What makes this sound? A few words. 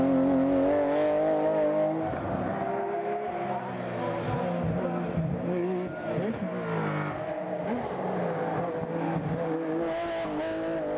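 race car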